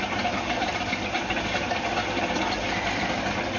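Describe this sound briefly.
Water from an aquaponics grow bed siphoning down a PVC standpipe and T-piece into the sump below, a steady rushing sound with a low hum underneath, the bed nearly drained.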